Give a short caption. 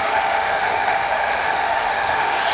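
Sound-equipped HO scale model diesel locomotive, its onboard speaker playing a steady diesel engine running sound as it moves.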